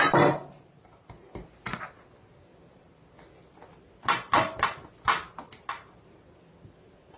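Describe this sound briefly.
Sharp clinks of a metal spoon against a ceramic plate and the plate set down on a stone countertop, in a few short clusters with quiet between.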